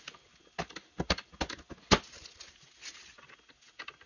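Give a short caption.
A brass tool clicking and scraping on the steel butt plate and screws of a Carcano rifle stock.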